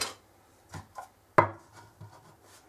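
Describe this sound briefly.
Hands in nitrile gloves handling and packing small items into a metal tin.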